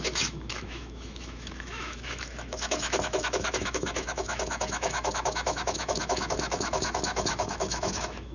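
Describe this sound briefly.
A small piece of sandpaper scrubbed rapidly back and forth along the steel slide of a Taurus 709 Slim pistol, stripping its black finish down to bare metal.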